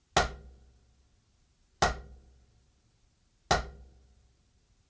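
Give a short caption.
Four single full strokes with one drumstick on a practice pad.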